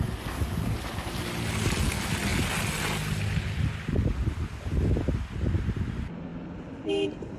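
Street ambience in heavy snowfall: wind on the microphone over passing traffic. About six seconds in it gives way to a quieter, steadier road background, with a brief pitched sound shortly after.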